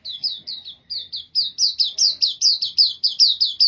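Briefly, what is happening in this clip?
Caged white-eye (pleci) singing.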